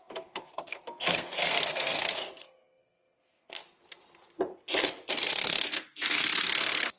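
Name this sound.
impact wrench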